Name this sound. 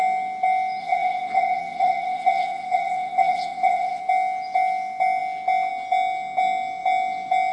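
railroad crossing bell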